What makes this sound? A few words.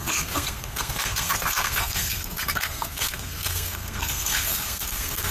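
grass rustling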